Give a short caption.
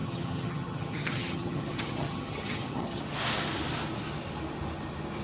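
A cardboard box and its styrofoam packing being handled and shifted, with a few short scrapes and rustles.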